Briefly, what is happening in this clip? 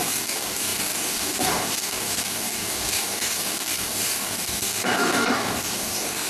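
A wooden spatula stirs and scrapes a banana flower and cooked green gram stir-fry around a non-stick frying pan over a steady sizzle.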